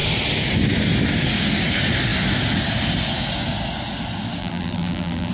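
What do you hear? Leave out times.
A passing truck's horn sounding a few short blasts, over the steady engine and tyre noise of heavy trucks going by.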